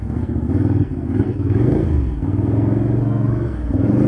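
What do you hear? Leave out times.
A 2021 Can-Am Outlander 650 ATV's V-twin engine running loud through an aftermarket Straightline Performance exhaust while being ridden. It revs up and eases off again and again.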